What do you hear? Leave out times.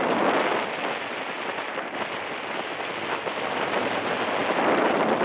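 Loud steady rushing hiss of wind and water around an open sailing dinghy under way in choppy water, swelling and easing slightly.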